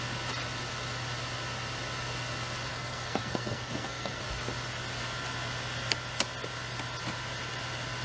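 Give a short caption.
A small engine running steadily, powering hydraulic rescue tools, with scattered sharp clicks and knocks as the tool works on a wrecked minivan's sliding door.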